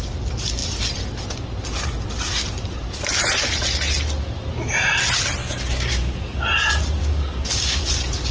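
Hands scraping and crumbling loose garden soil and rustling dry leaves in irregular bursts while backfilling around tomato plants. Two short high-pitched calls come about five and six and a half seconds in.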